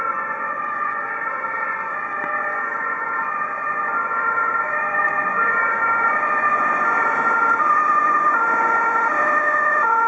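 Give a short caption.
Two-tone sirens of German fire engines, more than one sounding at once out of step, their alternating high-low notes growing louder as the engines approach.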